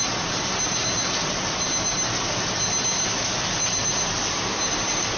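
Steady commercial-kitchen noise: the hiss and rumble of ventilation and frying on the line, with a faint high whine that comes and goes.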